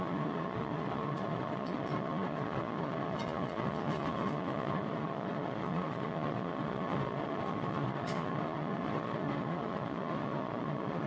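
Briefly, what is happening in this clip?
Laboratory fume hood's exhaust blower running with a steady rushing hum.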